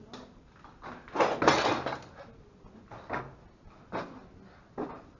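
Footsteps indoors, a little faster than one a second, with a louder, longer rasping noise between about one and two seconds in.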